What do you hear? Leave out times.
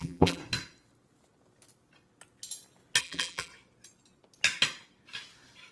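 A small spoon scraping and clinking against a metal-lined bowl in irregular bursts.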